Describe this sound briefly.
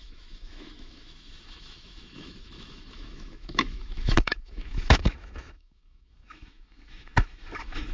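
Snowboard sliding and carving over groomed snow, a steady scraping rush with wind on the mic.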